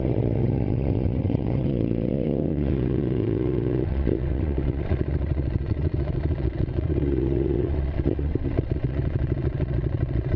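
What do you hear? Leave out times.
Motorcycle engine running close by, its pitch rising and falling again and again as the throttle is blipped, over a steady low rumble with some clatter.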